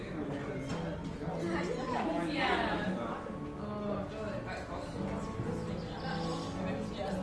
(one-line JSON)
{"title": "berlin, mengerzeile: vor kunsthalle - the country & me: in front of kunsthalle m3", "date": "2010-07-03 21:20:00", "description": "too hot summer evening, people sitting in the garden during the opening of lia vaz saleiro´s exhibition \"dawn\"\nthe city, the country & me: july 3, 2010", "latitude": "52.49", "longitude": "13.44", "altitude": "37", "timezone": "Europe/Berlin"}